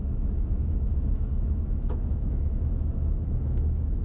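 Vehicle driving on a dirt road, heard from inside the cabin: a steady low rumble of engine and tyres on the packed earth, with a few faint clicks and knocks.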